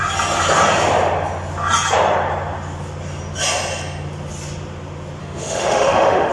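Electric arc welding: the arc crackles and hisses in short welds of about a second each, four or five in a row, over a steady low hum.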